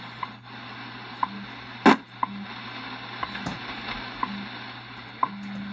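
WWV time-signal broadcast from a Yaesu FRG-7 shortwave receiver's speaker: a short tick every second over steady static hiss, with low pulses of varying length from the time code between the ticks. A loud click about one and a half seconds in.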